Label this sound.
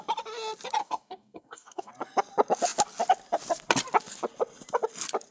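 chicken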